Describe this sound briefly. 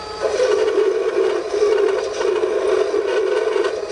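Small metal lathe turning a steel bar: the spindle runs and the cutting tool scrapes through the metal, with steady whining tones throughout.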